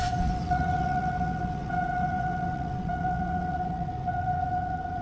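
Chevy Silverado pickup engine starting with a brief crank, then idling with a low steady rumble. Over the idle, the dashboard warning chime sounds a steady tone that restarts about every second.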